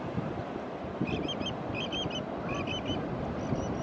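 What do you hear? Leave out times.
Ocean surf breaking in a steady wash.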